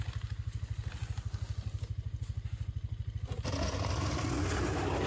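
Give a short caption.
1997 Polaris Sportsman 500 ATV's single-cylinder four-stroke engine running steadily at low revs.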